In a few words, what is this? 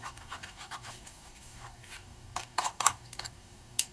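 scraping eyeshadow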